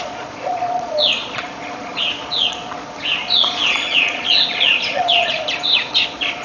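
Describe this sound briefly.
Several songbirds singing, with rapid runs of high chirps and trills and now and then a lower warbling phrase.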